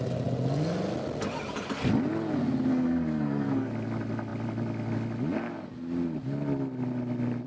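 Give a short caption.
Several car engines revved one after another, with abrupt changes between them. First a 1971 De Tomaso Pantera's 5.8-litre V8 is blipped repeatedly, the pitch rising and falling with each rev.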